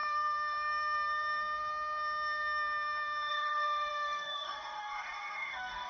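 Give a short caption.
A recorded rooster crow played through a smartphone's speaker.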